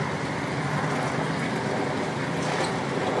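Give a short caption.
Diesel fire engines and a ladder truck passing slowly one after another, their engines running steadily.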